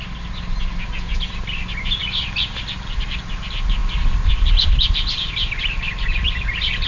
Zhiben, Taiwan - Sparrow
Traffic Sound, Birds singing, Sparrow, Binaural recordings, Zoom H4n+ Soundman OKM II ( SoundMap20140117- 4)
17 January, 13:41